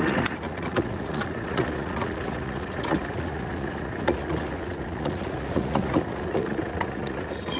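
Off-road vehicle driving over rough ground, heard from inside the cab: a steady engine rumble with scattered knocks and rattles, and a brief high-pitched squeak near the end.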